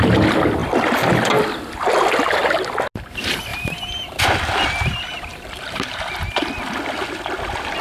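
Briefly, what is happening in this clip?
Water sloshing and splashing as someone wades through ankle-deep water over sand, irregular and fairly loud.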